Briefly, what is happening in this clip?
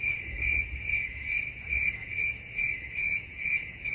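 Insect trilling, cricket-like.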